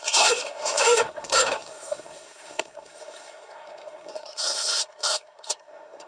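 A few short scrapes and rustles of the flexible metal chimney liner being handled on a brick chimney top, with a sharp click about two and a half seconds in.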